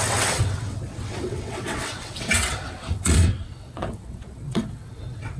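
Old fuel-tank sending unit being worked out of the opening of a drained metal fuel tank: faint scraping and a few light clicks, with one sharp metal knock about two and a half seconds in.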